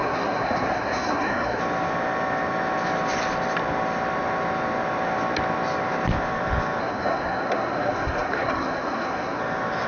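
Steady background hum with faint even tones, broken by a few small clicks and a short knock about six seconds in as the front wheel of a 1/18 diecast model car is handled and pulled off its hub.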